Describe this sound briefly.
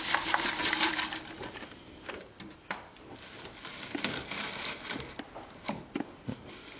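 Lumps of charcoal clattering and crunching among the steel teeth of a homemade charcoal grinder.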